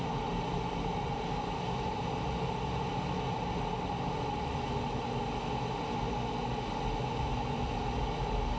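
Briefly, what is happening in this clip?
T-45 Goshawk's Rolls-Royce Turbomeca Adour turbofan and airflow in flight, a loud steady drone with a constant whine over it.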